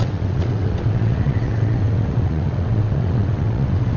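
Steady low rumble of city street ambience and distant traffic, with two sharp clicks right at the start.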